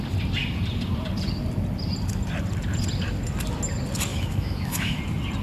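Small dogs' claws clicking irregularly on concrete as they walk, over a steady low background rumble.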